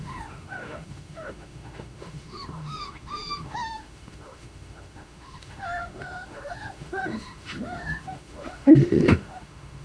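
A litter of young puppies whining and squeaking: many short, high calls that rise and fall in pitch, with one louder, lower burst near the end.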